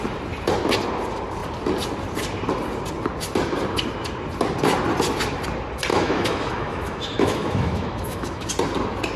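Tennis rally: rackets striking the ball and the ball bouncing, a sharp pop every second or so, each echoing in a large indoor tennis hall.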